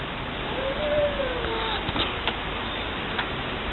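Steady background hiss, with one faint animal call about a second in that rises and then falls in pitch over about a second. A few faint ticks follow.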